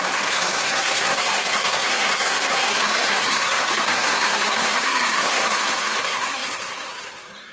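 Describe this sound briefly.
Miniature steam wagon's engine running with a fast, even beat as it moves slowly along.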